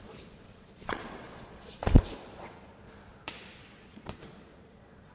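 Dress shoes stepping and stamping on a tiled floor during knife-sparring footwork: a few scattered steps, the loudest a thud about two seconds in, and a sharp scuff with a short hiss about three and a half seconds in.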